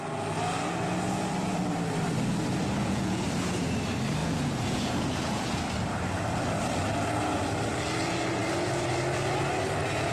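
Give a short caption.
A pack of non-winged sprint cars racing, their engines rising and falling in pitch as they throttle on and off.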